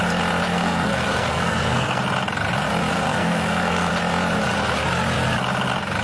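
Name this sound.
tractor engine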